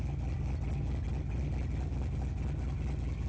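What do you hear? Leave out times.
Box Chevy's engine running and being revved, its pitch stepping up and down.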